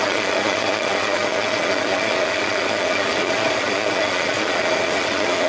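Reef Octopus needlewheel protein skimmer running: a steady pump hum with an even rushing of air and water.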